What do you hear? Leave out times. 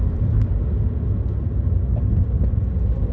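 Car driving on a narrow, uneven asphalt road, heard from inside the cabin: a steady low engine and tyre rumble with a faint hum that rises and falls.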